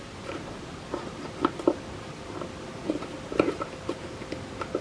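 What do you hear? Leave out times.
Hard plastic parts of a Kärcher window-cleaner spray bottle being handled and fitted together: irregular clicks, taps and light knocks.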